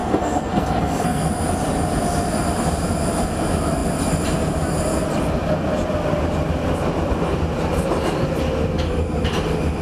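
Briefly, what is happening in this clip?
Prague metro train running through a tunnel, heard from inside the car.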